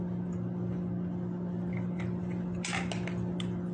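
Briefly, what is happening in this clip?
Mouth sounds of eating mango slices: chewing and smacking, with a fork and spoon clicking against the bowl now and then. A steady low hum runs underneath.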